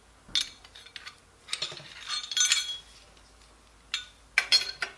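Metal clinks and clanks of a steel exhaust band clamp being handled and fitted onto a stainless exhaust pipe, in a few short irregular knocks with a busier cluster partway through.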